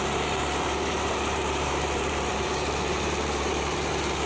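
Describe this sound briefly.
Sonalika DI 750 III tractor's diesel engine running hard under load as it pulls a double disc harrow through soil.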